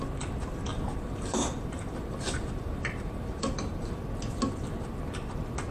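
A metal fork picking through Caesar salad in a glass bowl: a handful of light clicks and taps about a second apart, the strongest about one and a half seconds in.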